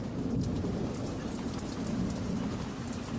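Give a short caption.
Heavy rain falling while thunder rumbles without a break.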